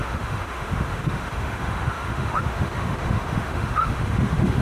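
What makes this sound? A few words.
wind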